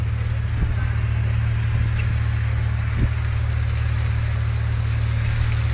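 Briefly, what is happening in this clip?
Steady low drone of a ship's engine.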